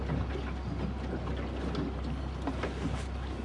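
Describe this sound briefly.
Fishing boat's motor running with a steady low hum, under wind and water noise.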